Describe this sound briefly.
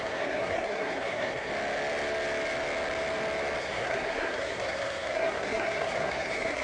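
Small aircraft engine heard from on board in flight, running steadily at a held pitch over a rush of air noise.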